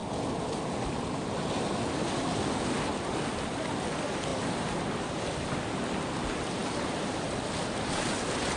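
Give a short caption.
Class IV whitewater rapids rushing and splashing close around a kayak, a steady loud roar of river water.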